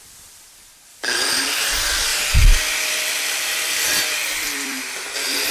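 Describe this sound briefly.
Handheld angle grinder with a cut-off wheel cutting through steel bar stock. After a light metal clink.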